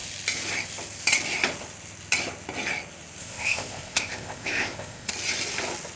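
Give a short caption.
A perforated metal skimmer scraping and tossing rice in a metal kadai, over a frying sizzle.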